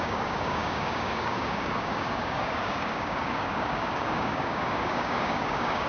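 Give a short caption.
City street traffic: cars driving past at an intersection, a steady wash of road noise.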